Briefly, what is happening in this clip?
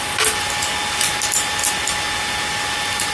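Plastic K'nex rods and connectors clicking as they are pushed and snapped together.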